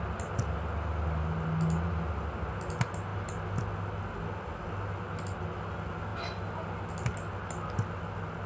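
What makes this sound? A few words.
computer mouse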